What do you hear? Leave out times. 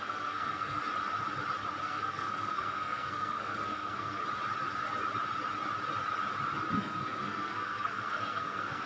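Steady background hiss with a constant high-pitched whine running under it, unchanging and without other events.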